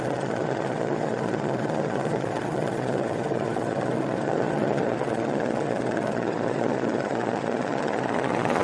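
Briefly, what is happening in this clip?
Helicopter flying low overhead.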